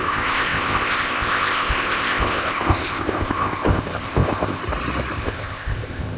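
Wind rushing over the microphone of a moving motorbike, with the engine's low rumble and buffeting thumps underneath.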